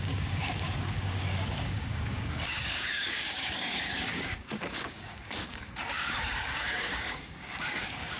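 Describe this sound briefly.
Axial Wraith Spawn RC rock crawler's electric motor and geared drivetrain whining in stop-start bursts as it crawls over rock and dirt.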